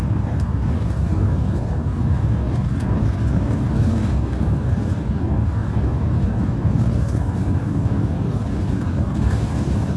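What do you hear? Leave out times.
Cabin noise from a window seat of a British Airways Airbus A350 at takeoff, its Rolls-Royce Trent XWB engines at takeoff thrust: a loud, steady low rumble with faint high whining tones as the jet rolls down the runway and climbs away.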